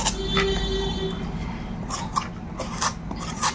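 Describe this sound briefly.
Hand vegetable peeler scraping the skin off a bottle gourd, a run of short scraping strokes at irregular intervals.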